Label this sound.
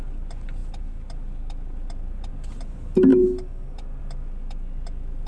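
turn signal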